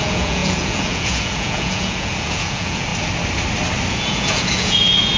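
Steady low rumble of background road traffic, with a brief high beep near the end.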